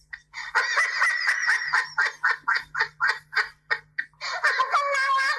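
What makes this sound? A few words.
laughter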